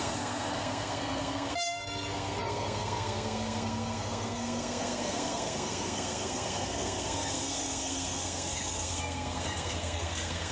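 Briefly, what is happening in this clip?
A freight train hauled by a locomotive runs past, its engine and rolling wagons rumbling steadily and slowly getting louder.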